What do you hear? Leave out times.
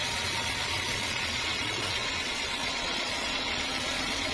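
Bandsaw mill blade sawing lengthwise through a very hard teak log: a steady, loud sawing noise with a thin constant tone.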